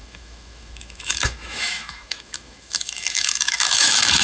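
A hobby knife tip picks at the edge of transfer tape with one sharp click, then the tape's backing film crackles and rustles as it is peeled back off the adhesive, loudest near the end.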